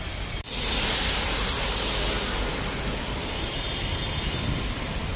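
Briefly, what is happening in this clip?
Rain and motor traffic on a rain-soaked road: a steady hiss of rain and tyres on wet tarmac under the running of passing scooters and motorcycles.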